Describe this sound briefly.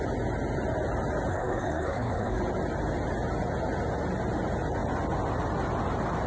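Muddy flash-flood torrent rushing past: a loud, steady rush of floodwater that holds level throughout.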